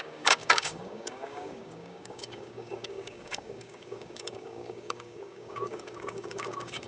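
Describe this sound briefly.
Metal clicks and clinks of a socket wrench with extension and 15 mm socket working the cylinder head bolts of a GM 2.2 L engine.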